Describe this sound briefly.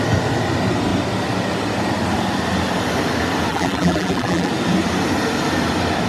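Shark Navigator Lift-Away Professional upright vacuum cleaner running on a rug.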